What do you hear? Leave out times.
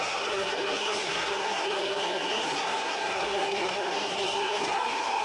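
V8 Supercar's V8 engine at racing speed, heard from inside the cabin.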